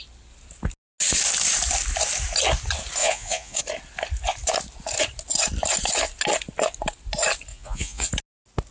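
A person chewing crisp food close to the microphone, with a dense run of irregular crunches. It starts abruptly about a second in and stops abruptly near the end.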